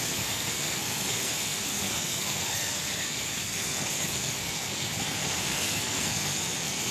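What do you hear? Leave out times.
Steady loud roar and hiss of industrial dust-extraction fans and rushing air, unchanging throughout.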